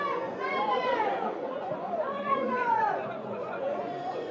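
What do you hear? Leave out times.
Several voices calling and chattering over one another, indistinct, from rugby players shouting at a ruck and spectators talking.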